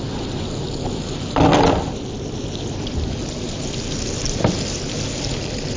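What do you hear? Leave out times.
Oat-coated chicken escalopes frying in hot oil, a steady sizzle.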